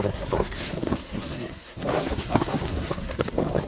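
Wind buffeting a helmet-mounted camera's microphone as the snowboarder rides through deep powder, in uneven rumbling gusts with brief rushing swells, likely including the board hissing through the snow.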